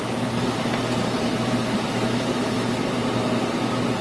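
Steady low hiss of room noise with a faint hum underneath, even throughout. No distinct page rustle or handling sound stands out.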